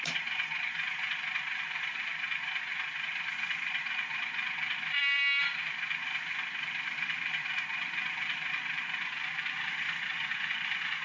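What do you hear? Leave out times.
Hornby Class 31 model locomotive's DCC sound decoder playing a Class 31 diesel engine idling through the model's small onboard speaker.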